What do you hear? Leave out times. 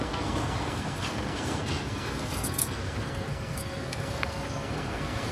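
Steady low road and engine rumble of a car heard from inside its cabin.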